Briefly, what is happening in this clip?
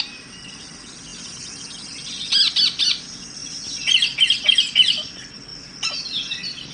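Caged green parakeets chattering and screeching in quick runs of shrill calls. The runs come in several bursts, with quieter stretches between them.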